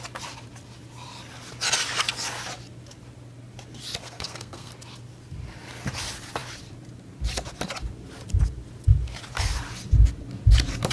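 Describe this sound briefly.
Paper pages of a large-format book being turned and smoothed by hand: repeated rustles and swishes of paper sliding.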